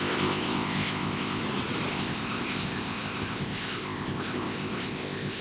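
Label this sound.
gas fire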